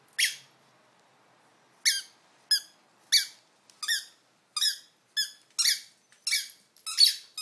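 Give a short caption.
Squeaky tennis ball toy squeaking over and over as a French bulldog chews it.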